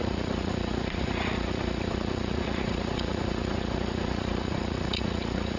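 A steady low background hum with two sharp, short clicks about four seconds apart and a fainter tick between them.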